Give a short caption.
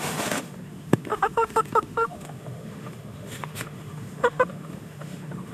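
Serama chicken clucking.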